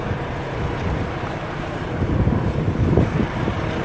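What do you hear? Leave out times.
Wind buffeting the microphone over a low steady rumble.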